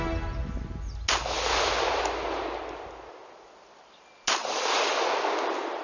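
Two shots from a 1911 Government Model pistol, about three seconds apart, each followed by a long echo dying away.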